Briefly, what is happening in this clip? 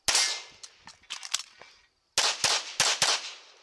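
Rapid pistol fire from a CZ Tactical Sport Orange: quick pairs and strings of shots with short pauses between strings, some hits ringing off steel targets.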